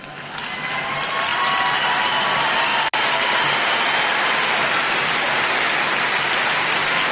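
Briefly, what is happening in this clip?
Large crowd applauding in an arena.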